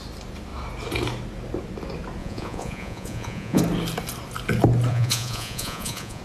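Close-up eating sounds: a spoon clinking and scraping in a ceramic bowl, with wet mouth and slurping sounds. Two louder wet sounds come about three and a half and four and a half seconds in.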